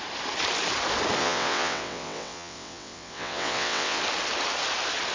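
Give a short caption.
Small sea waves washing in the shallows.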